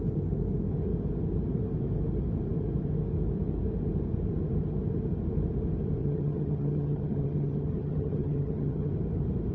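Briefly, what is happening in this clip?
Steady low rumble of an Airbus A320 in cruise flight, heard from inside the passenger cabin: engine and airflow noise at an even level with no change.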